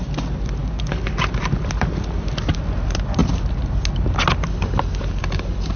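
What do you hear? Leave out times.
Wood fire crackling.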